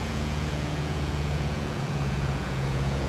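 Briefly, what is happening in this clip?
Light aircraft piston engine, likely a Cessna 172's, running steadily at low power with an even low drone.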